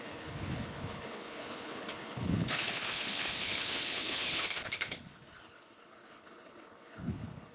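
3D-printed cup anemometer spun fast by hand: a loud hissing rush with a thin high whistle for about two seconds, breaking into a quick run of clicks as it dies away, with a few low handling thumps before and after.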